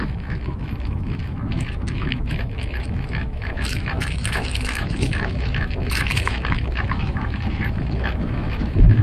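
Ride noise inside a moving gondola cable car cabin: a steady low rumble with scattered light clicks and rattles, a busier run of rattling about three and a half to six and a half seconds in, and a single low thump near the end.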